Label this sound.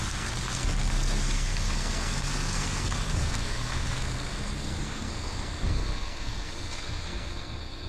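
truck engine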